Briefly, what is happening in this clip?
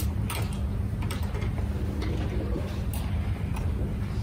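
Concert hall in a pause between pieces: a faint steady hum of the hall, with a few scattered small clicks and rustles from the seated orchestra and audience.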